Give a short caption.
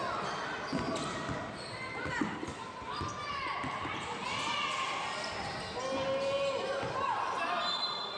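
Basketball game in a large gymnasium: a basketball bouncing on the hardwood floor among players' and spectators' voices, all echoing in the hall.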